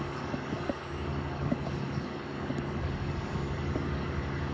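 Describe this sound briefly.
Steady low drone of construction machinery's engine running, with scattered light knocks over it.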